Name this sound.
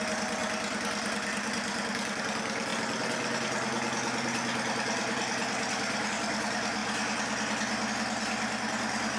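motorcycle engine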